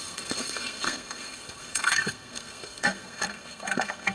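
Metal ladle clinking and knocking against a bowl and the rim of a large aluminium cooking pot, as paste is scooped off it into the broth. There are a handful of sharp knocks, the loudest pair about one and a half seconds in.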